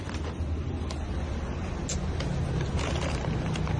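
A motor vehicle engine running with a steady low hum, with a few faint clicks over it.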